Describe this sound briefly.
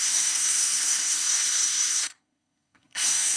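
Power drill with a masonry bit drilling into stone to widen a mounting hole: a steady motor whine over grinding.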